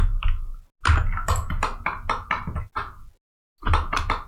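Computer keyboard keys and mouse buttons clicking in quick runs of taps, with dull low thumps underneath. The sound drops out to silence between runs, near the middle and again near the end.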